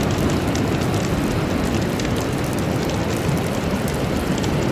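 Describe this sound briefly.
Steady rushing noise with no clear tones, heaviest in the low range and slowly swelling and easing, much like heavy rain: the ambient sound bed of a meditation track.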